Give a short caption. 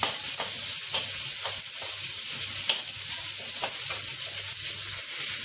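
Chopped garlic, onion and ginger sizzling in a nonstick wok while a wooden spatula stirs them, scraping and tapping against the pan.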